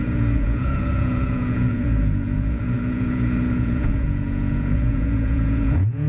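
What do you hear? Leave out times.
A sport bike's engine heard from a camera mounted on the bike, running at low revs with small wavers in pitch.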